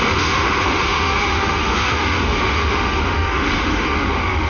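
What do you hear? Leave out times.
Airbus A320's CFM56-5B turbofan engines spooling up for takeoff.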